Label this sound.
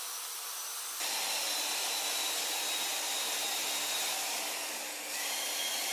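power tool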